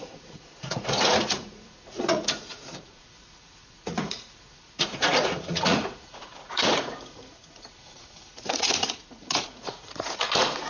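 A refrigerator being rummaged through: irregular knocks and clatters as containers are moved about and taken out, one every second or so, with a tub of yogurt set down on the counter.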